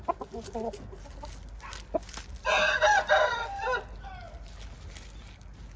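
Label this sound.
rooster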